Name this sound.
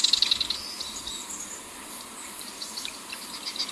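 bird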